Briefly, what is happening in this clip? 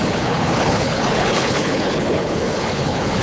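Intermodal freight train's double-stack well cars rolling past close by: a steady, loud rumble and clatter of steel wheels on the rails.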